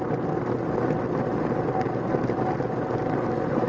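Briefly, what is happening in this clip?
Bicycle rolling along a tarmac path: steady tyre noise with a constant hum.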